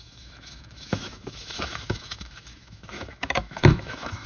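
Baseball cards being handled: soft rustles and small clicks of stiff card stock as a stack is sorted, with a quick run of ticks and then one sharp tap a little under four seconds in.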